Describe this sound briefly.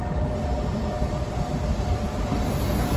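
An approaching freight train hauled by an EF510 electric locomotive: a rumble that grows steadily louder as it nears, over the steady repeating ring of a level-crossing warning bell.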